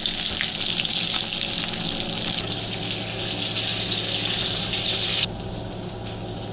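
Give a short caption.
Batata vadas (battered potato fritters) deep-frying in hot oil in a kadai, a dense crackling sizzle.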